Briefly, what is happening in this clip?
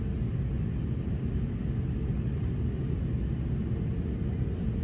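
Cabin noise inside an Airbus A330-200 on approach: the steady rumble of the jet engines and airflow heard from a window seat beside the engine, mostly low-pitched with a faint steady hum above it.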